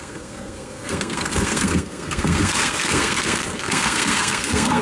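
Plastic air-pillow packing and a flannel blanket rustling and crinkling as a wrapped doll is pressed down into a cardboard box, starting about a second in, with a few soft bumps.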